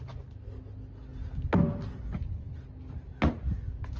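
Thuds of a burpee done with a car tyre: a sharp thud a little under two seconds in and another about a second and a half later, with a few lighter knocks and scuffs between.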